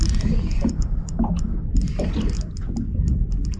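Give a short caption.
Fishing reel being wound in against a hooked fish, a giant trevally: a run of quick, irregular mechanical clicks over a low steady rumble.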